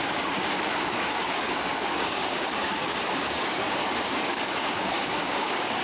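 Shallow rocky stream rushing steadily over stones and small cascades.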